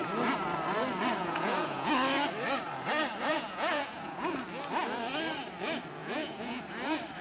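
Radio-controlled monster truck's small engine revving up and down again and again, several rises and falls a second, as it is driven over dirt.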